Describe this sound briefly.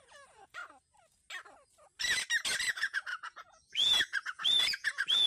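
Grey francolin calling.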